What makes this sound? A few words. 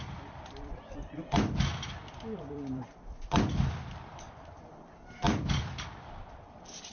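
revolver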